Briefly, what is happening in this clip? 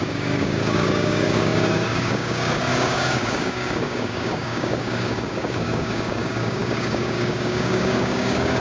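Motorcycle engine running on the move, its pitch rising several times as the bike accelerates, over a steady rush of wind.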